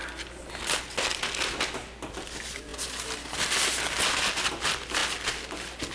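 Paper towels rustling and crinkling as they are handled, with scattered light clicks and taps.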